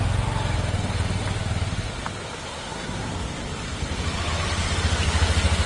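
Motor vehicle engines running as traffic drives through standing floodwater, over a steady hiss of rain and water noise. The engine sound swells again in the second half, as a motorcycle approaches.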